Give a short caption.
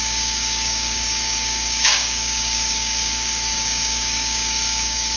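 Working model Marion 91 steam shovel running.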